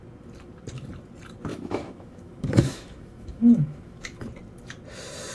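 Close-miked chewing and biting of spicy tteokbokki and kimbap, with small clicks from utensils and mouth, a brief crunch about three seconds in and a short hum just after. An even hiss lasts about a second near the end.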